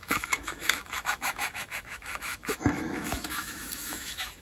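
A tight little paper matchbox-style box being worked open by hand. A string of small scratching clicks as the fingers pick at it, then a longer rubbing scrape as the paper drawer slides out, stopping a little after four and a half seconds in.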